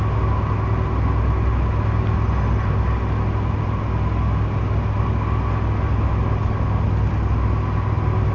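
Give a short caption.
Cabin noise inside a Scania K114 IB coach with a Lahti Eagle 560 body cruising at motorway speed: the rear-mounted 11-litre six-cylinder diesel's steady low drone mixed with road and tyre noise, with a thin steady tone above it.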